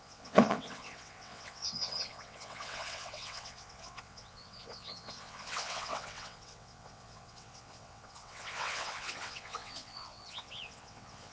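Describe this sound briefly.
River water sloshing and splashing several times as someone wades through it in waders.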